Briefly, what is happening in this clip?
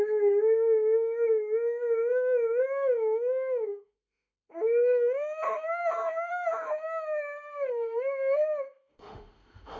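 A husky-type dog howling.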